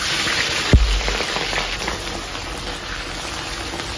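Sliced onion, ginger and scallion dropped into hot oil in a wok, setting off a sudden loud sizzle that holds steady as they fry. A single knock sounds about a second in.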